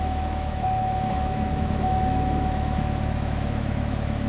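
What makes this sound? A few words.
car engine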